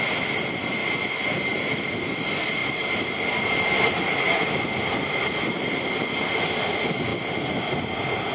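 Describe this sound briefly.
F-15 fighter jets' twin turbofan engines at taxi power: a steady, high-pitched jet whine over a continuous rushing noise.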